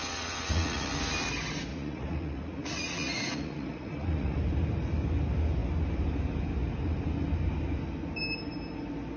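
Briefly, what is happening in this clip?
Laser frosting machine running while it etches a mirror's edge: a steady many-toned hum with a high hiss.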